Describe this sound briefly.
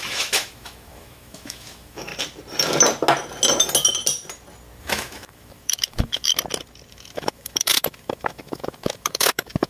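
Cut steel engine-mount brackets and bushing sleeves being handled and fitted together on a workbench: irregular clinks, clanks and scrapes of metal on metal.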